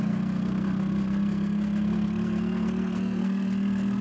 Morona, Iquitos, Peru - old and tired moped taxi
old and tired moped taxi